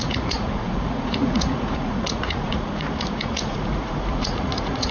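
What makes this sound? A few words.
vape button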